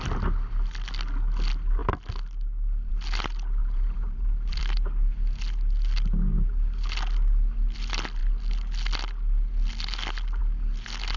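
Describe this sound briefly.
Choppy lake waves slapping against the plastic bow of a sit-on-top kayak and spraying over it, in sharp splashes over and over, with a steady heavy wind rumble on the bow-mounted camera's microphone.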